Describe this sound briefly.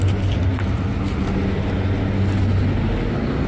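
Street traffic.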